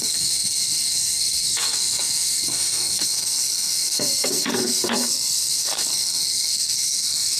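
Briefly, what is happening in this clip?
A steady high-pitched insect chorus droning.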